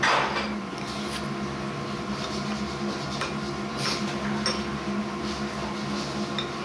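Dishes and tableware clinking now and then, a few sharp clinks standing out, over a steady machine hum.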